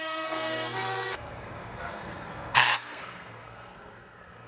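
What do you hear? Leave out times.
Heavy trucks driving past with their diesel engines running and air horns sounding, with voices of onlookers mixed in. Later, a short tune of stepped pitched notes is heard.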